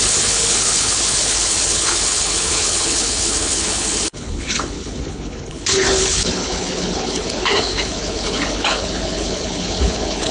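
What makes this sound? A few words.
grilling fish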